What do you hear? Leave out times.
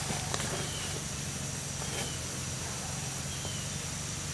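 Woodland ambience.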